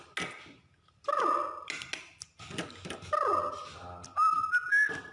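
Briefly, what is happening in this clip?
Straw-headed bulbul (cucak rowo) singing: about five loud, rich whistled phrases, many sliding down in pitch.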